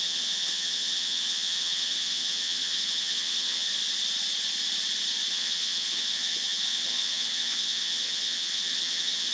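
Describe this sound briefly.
Insect chorus droning steadily: one unbroken high-pitched buzz that holds the same pitch and loudness throughout.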